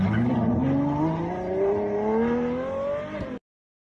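Supercar engine accelerating hard as the car pulls away, its pitch climbing steadily for about three and a half seconds before the sound cuts off suddenly.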